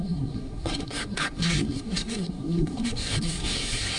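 Sheets of paper being handled: a few short crisp crackles about a second in, then a softer continuous rustle of paper sliding and rubbing.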